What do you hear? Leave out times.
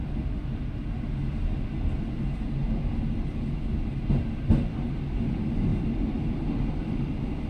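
KA Pasundan passenger train running: a steady low rumble with occasional sharp knocks.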